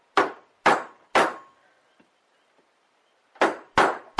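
Rubber mallet striking a 1¼-inch steel socket to drive a new crankshaft oil seal into an engine's crankcase cover: four sharp strikes about two a second, a pause of about two seconds, then five more.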